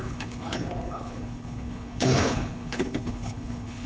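Hammer blows on a punch held in a metal reservoir bracket's mounting hole: a few light taps and one loud strike about two seconds in, marking the centre of the second hole to be drilled.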